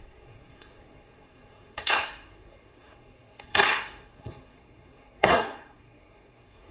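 Small metal tools, scissors and tweezers, set down on a stone slab: three sharp clinks about a second and a half apart, with lighter taps between.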